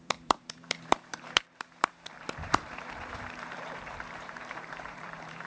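Hand claps: a quick run of sharp, separate claps close by, about four or five a second, joined from about halfway by a steady spread of crowd applause.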